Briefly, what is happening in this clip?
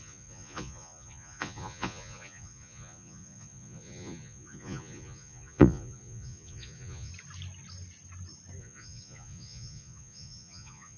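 Steady high-pitched insect chorus of crickets, with faint repeating chirps beneath it. A few sharp knocks cut through.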